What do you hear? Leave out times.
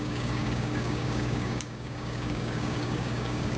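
Saltwater aquarium's water circulation running steadily: trickling, pouring water over a low, steady pump hum. A few sharp clicks stand out.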